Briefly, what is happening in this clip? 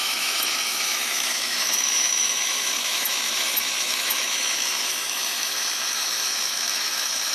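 Gamewell fire alarm box's spring-driven clockwork set running by hand.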